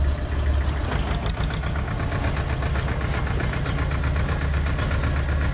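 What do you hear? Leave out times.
SAME tractor's diesel engine running steadily under way, heard close up from on the tractor, with a fast, even pulsing over a strong low hum.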